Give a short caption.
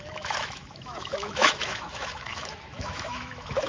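Water splashing and sloshing as a fishing net holding caught fish is swished and rinsed through shallow water.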